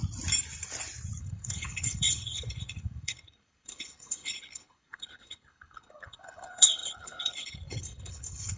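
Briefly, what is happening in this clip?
Young draft colt grazing on dry grass close by: repeated crisp tearing and crunching of the grass as it crops and chews, with light clinking from its tether chain.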